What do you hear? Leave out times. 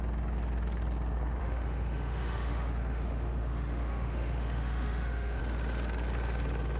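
Helicopter's rotor and engine running steadily: a loud, even drone with a deep, steady low beat under a wash of rotor noise.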